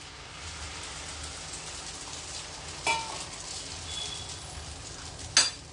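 Beaten egg mixture sizzling steadily in hot oil on a tawa as it starts to fry. A steel spoon spreading the egg clinks against the pan, once about two and a half seconds in and more sharply near the end.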